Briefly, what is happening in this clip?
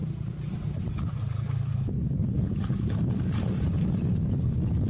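Wind buffeting the microphone: a steady, dense low rumble.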